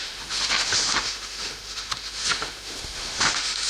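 Irregular soft rustling with scattered light clicks and taps, several spikes louder than the rest, in a quiet room.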